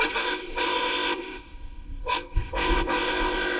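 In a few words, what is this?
train horn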